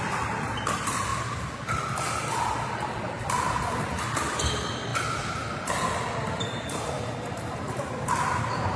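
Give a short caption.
Pickleball paddles striking the hollow plastic ball and the ball bouncing on a hard court floor.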